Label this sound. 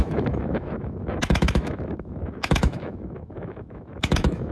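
machine gun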